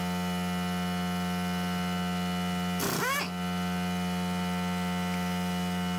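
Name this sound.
impact wrench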